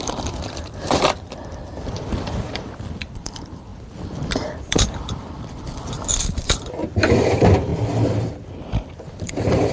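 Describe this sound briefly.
Chunky jewellery jangling and clacking as it is handled, with a handful of sharp clacks spread out between softer rustling.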